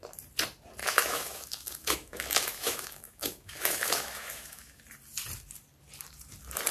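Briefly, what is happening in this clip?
Slime packed with foam beads being kneaded, stretched and pressed by hand: irregular sticky crackling and popping as it pulls apart and squashes.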